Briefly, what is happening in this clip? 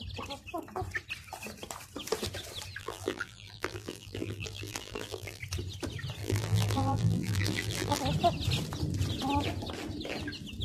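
Chickens and half-grown chicks feeding off flattened cardboard: many quick pecking taps, with peeping and soft clucking throughout. The clucking grows louder a little past the three-quarter mark.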